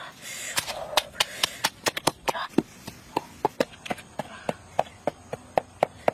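Pestle pounding red chilies, garlic and coarse salt in a mortar: a steady run of sharp knocks, about three to four a second, that stops near the end.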